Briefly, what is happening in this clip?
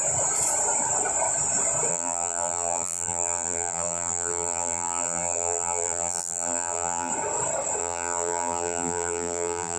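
Three-layer cast stretch film production line running: a steady industrial drone with a constant high-pitched hiss over it, and a few faint clicks.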